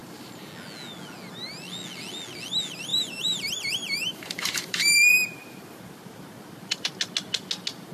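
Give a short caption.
Great-tailed grackle calling: a falling whistle turns into a warbling whistle that rises and falls several times.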